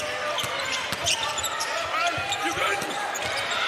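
Basketball arena game sound: a low murmur of crowd and bench voices with scattered thuds of a ball bouncing on the hardwood court and a few short sneaker squeaks.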